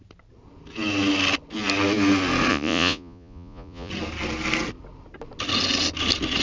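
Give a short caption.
Bowl gouge cutting into a spinning silver maple crotch bowl on a Powermatic wood lathe, a dense rasping scrape as the inside is hollowed.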